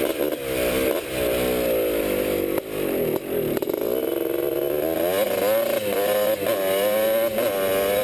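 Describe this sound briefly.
1986 Honda ATC250R three-wheeler's two-stroke single-cylinder engine under way.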